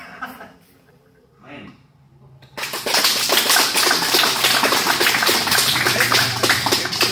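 A group applauding: quick, dense hand-clapping starts suddenly about two and a half seconds in and keeps on, with voices calling out over it.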